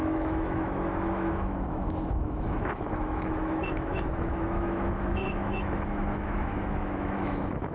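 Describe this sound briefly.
Wind rushing over the microphone and road noise from a moving motorcycle.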